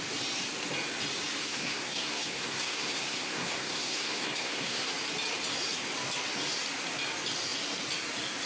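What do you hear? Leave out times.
Automatic cap hot-stamping machines running.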